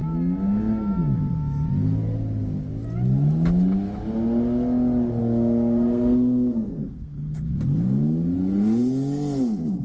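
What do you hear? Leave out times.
The electro-hydraulic pump of a 2004 BMW 330Ci convertible's power soft top whining as the top is raised, its pitch rising and falling through several stages and dipping briefly a few times.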